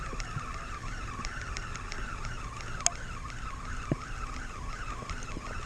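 Fishing reel being cranked fast to bring in a hooked fish, its whine rising and falling with each turn of the handle, about three times a second. A sharp click about three seconds in.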